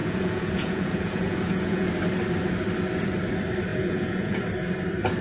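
Watery chicken-and-potato curry bubbling at the boil in a steel pot, stirred with a spoon that clicks against the pot a few times.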